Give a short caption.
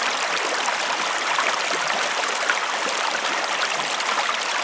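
Creek water flowing steadily, an even rush with fine splashing throughout.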